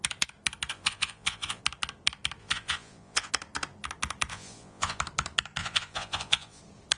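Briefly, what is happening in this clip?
Typing on a stock Keychron K2V2 mechanical keyboard with red linear switches: quick runs of key clacks with short pauses between them.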